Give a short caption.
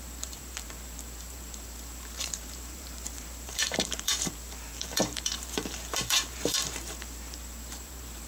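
Homemade glue-and-laundry-detergent slime being pressed and poked with the fingers, giving sharp little clicks and pops.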